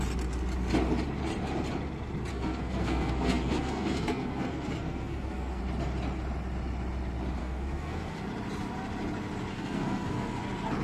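Heavy construction machinery engine running steadily, with scattered knocks and clanks; its low drone drops away about eight seconds in.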